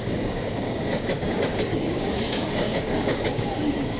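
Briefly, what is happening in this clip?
N700A Shinkansen train pulling into a station platform: a steady rumble of wheels on rail with a run of clicks as the cars pass over the track.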